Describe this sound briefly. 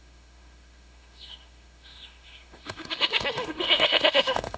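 Several goats bleating at once.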